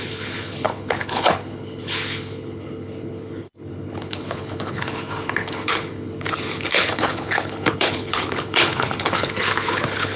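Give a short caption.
Plastic food packet crinkling and being torn open by hand, in irregular crackly bursts.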